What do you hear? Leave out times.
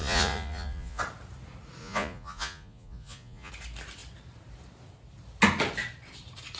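A small plastic draw capsule is handled, twisted open and its paper slip unrolled: low rustling and handling noise with a few sharp clicks.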